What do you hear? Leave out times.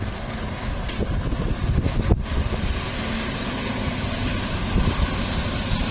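Wind rushing over the microphone of a moving bicycle, mixed with the rumble of a semi-trailer truck close ahead. The noise grows steadily louder.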